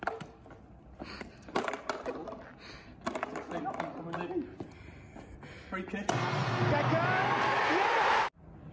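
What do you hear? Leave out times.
An empty can kicked and dribbled across cobblestones, clattering and scraping in a run of sharp knocks.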